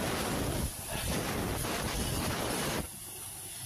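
Hissing of air forced through a car's AC refrigerant pipes as the lines are blown out during a flush, in three strong spurts over the first three seconds, then a lower hiss.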